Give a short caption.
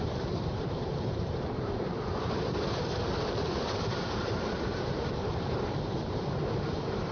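Steady rush of airflow over the microphone of a wing-mounted camera on a hang glider in flight, swelling and easing at times, with a faint high whistle that comes and goes.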